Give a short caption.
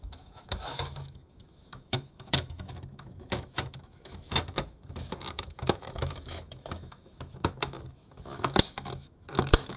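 Plastic housing and metal frame of a car's overhead video entertainment unit being handled and fitted back together: irregular clicks, taps and knocks, several sharp ones, over a faint steady high-pitched tone.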